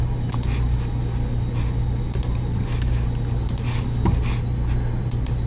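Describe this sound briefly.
Computer clicking while a spreadsheet is edited.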